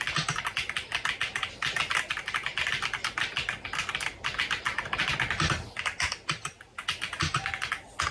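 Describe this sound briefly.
Continuous fast typing on an Ajazz AK820 Pro mechanical keyboard with Akko Neon keycaps: a dense stream of key clacks.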